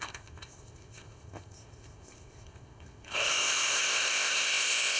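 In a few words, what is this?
cordless drill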